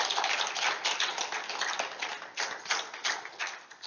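Congregation applauding, a crowd of irregular hand claps that thins out and dies away toward the end.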